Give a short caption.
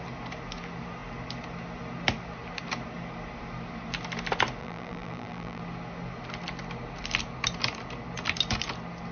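Keys on a Keychron K8 Pro mechanical keyboard being pressed: scattered clacks, some single and some in short quick runs.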